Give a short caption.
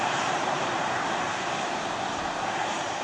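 Steady rushing noise with no distinct events, picked up by an outdoor microphone on a rocket launch tower beside a caught booster.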